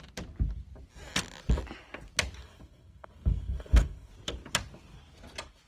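A door being pushed shut again and again, knocking and thumping in its frame without latching: it won't shut because something, a hanger, is caught in it. About eight knocks, the loudest about four seconds in, with rustling in between.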